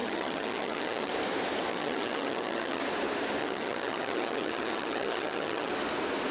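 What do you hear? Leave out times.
Running water: a steady, unbroken rushing with no pauses or changes.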